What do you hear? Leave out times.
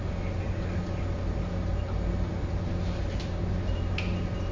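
Steady low hum of a ship's machinery heard aboard a tanker under way, with a low tone that pulses on and off and a few faint clicks.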